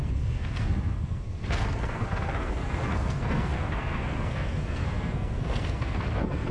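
Wind buffeting the microphone over the rattle of a mountain bike rolling fast down a loose dirt and gravel trail, with scattered clicks and knocks from the bike and tyres. The noise drops briefly near the end.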